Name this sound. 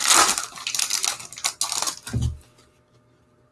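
card pack wrapper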